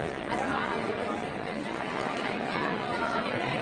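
Indistinct background chatter of many overlapping voices in a large, busy room.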